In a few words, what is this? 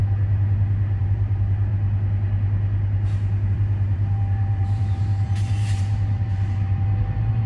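diesel locomotive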